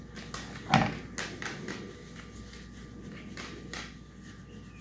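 Intermittent rustles and soft knocks of a hand rubbing and patting a dog's fur close to the microphone, the loudest knock about a second in.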